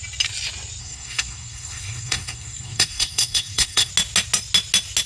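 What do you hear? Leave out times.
Blacksmith's hammer striking a golok blade on the anvil: scattered single sharp metallic knocks.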